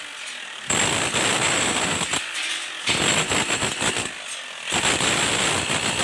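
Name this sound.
demolition hammer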